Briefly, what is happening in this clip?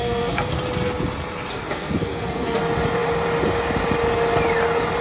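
JCB 3DX backhoe loader's diesel engine running under load while the backhoe digs soil and dumps it into a tractor trolley, with a steady whining note that dips now and then.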